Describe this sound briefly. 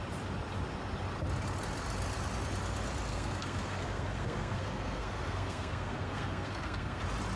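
Heavy dump truck's diesel engine running steadily.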